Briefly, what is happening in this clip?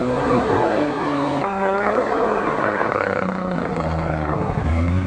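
Off-road 4x4 engines revving under load as the vehicles churn through mud and a creek, the pitch rising and falling.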